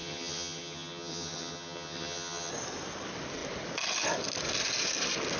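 Steady wind and surf noise on a shingle beach. About four seconds in comes a second or so of clattering handling noise as the sea-fishing rod's rig and reel are handled near the pebbles.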